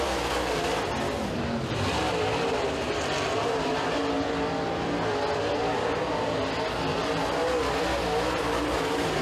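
Dirt Super Late Model race car's V8 engine running at full throttle around the oval on a qualifying lap, a loud continuous engine note whose pitch wavers slightly.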